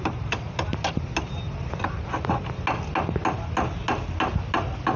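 Hammer blows on metal: a steady run of sharp strikes, about three a second, growing louder in the second half.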